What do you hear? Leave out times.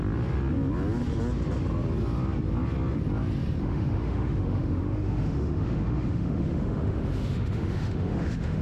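Several dirt bike engines revving up and down over one another as riders work their bikes up a steep, rutted hill climb. The camera rider's own engine is close by.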